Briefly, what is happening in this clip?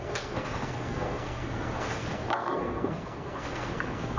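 Bowling alley in play: a steady low rumble of balls rolling down the lanes and alley machinery, broken by several sharp crashes of balls hitting pins.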